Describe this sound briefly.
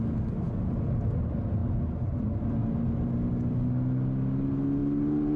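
Toyota GR86's 2.4-litre flat-four engine heard from inside the cabin while lapping a circuit.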